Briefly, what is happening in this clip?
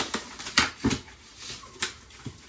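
Cardboard box being opened by hand: irregular rustling, scraping and knocks of cardboard as the tape and flaps are worked loose.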